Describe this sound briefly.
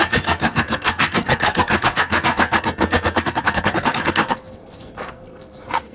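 Round file rasping back and forth across the steel head of a ball-peen hammer held in a vise. A few slow strokes give way to fast, even strokes.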